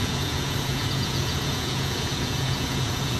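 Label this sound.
truck engine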